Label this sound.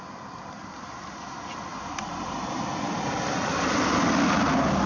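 road vehicle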